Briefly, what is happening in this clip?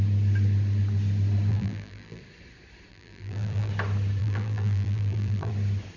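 Conch shell (shankha) blown as part of a puja.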